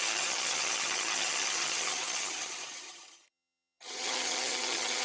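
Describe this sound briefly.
Countertop blender motor running steadily at high speed, puréeing soaked guajillo chiles with garlic and onion into a red chile sauce.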